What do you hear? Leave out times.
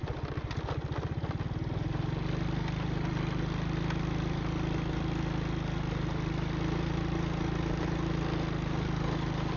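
A small engine running steadily.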